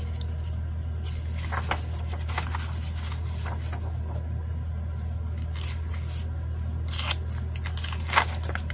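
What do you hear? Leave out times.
Loose sheets of old book paper being handled and stacked, with short, scattered rustles and taps, over a steady low hum.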